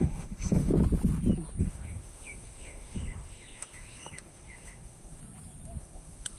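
Small birds chirping, a run of short falling chirps in the later part. About the first two seconds are taken up by louder low rustling and knocking noise.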